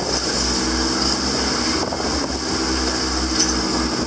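Boat's engine running with a steady drone, under wind buffeting the microphone and the hiss of rough water.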